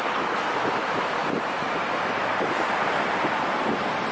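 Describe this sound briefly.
Steady hiss of rain falling and city traffic on wet roads.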